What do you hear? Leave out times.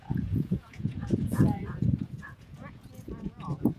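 A woman's voice talking and laughing softly, close to a horse.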